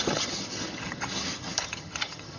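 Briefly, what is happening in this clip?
Scattered small clicks and rustles of plastic wiring-loom connectors being handled and pushed toward the glow plugs by gloved hands.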